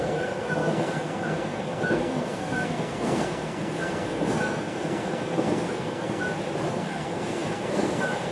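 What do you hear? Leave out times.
JR West 223-series 5000-subseries electric train with a Mitsubishi IGBT-VVVF drive running at steady speed: a steady rumble of wheels on rail.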